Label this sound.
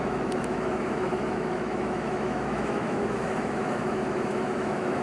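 boat engine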